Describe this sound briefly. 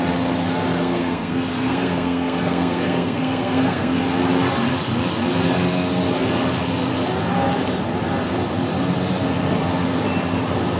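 Diesel locomotives of a freight train running as they approach, a steady engine note with its overtones over a rumble.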